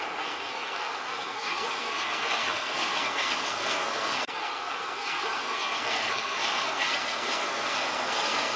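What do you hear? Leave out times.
Twin-engine Airbus A320-family jetliner flying low overhead on approach with its landing gear down: a steady rush of jet engine noise with a faint whine.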